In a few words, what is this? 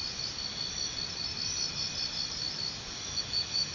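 cricket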